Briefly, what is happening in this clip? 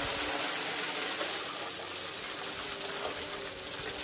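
Vacmaster bagless upright vacuum cleaner running over carpet and sucking up scattered confetti and glitter: a steady motor hum under rushing airflow that swells and fades as it is pushed back and forth.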